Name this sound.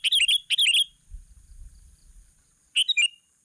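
bulbul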